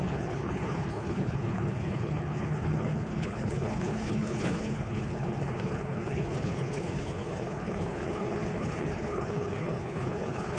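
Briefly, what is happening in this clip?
MAN NL222 city bus heard from inside while under way: the diesel engine runs steadily over tyre and road noise, with a few faint rattles from the cabin.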